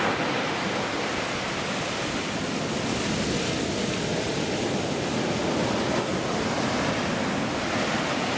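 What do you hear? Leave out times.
Ocean surf breaking and washing up the sand at the water's edge, a steady rush of waves that swells and eases.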